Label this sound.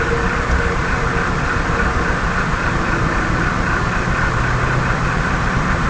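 rumble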